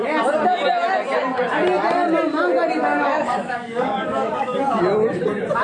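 Several people talking at once: lively, overlapping chatter.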